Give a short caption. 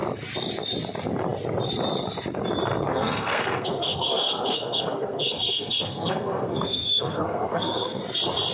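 Riding on a motorcycle in a group of motorcycles: engine noise and wind rushing over the microphone, with a steady high-pitched tone that cuts in and out several times.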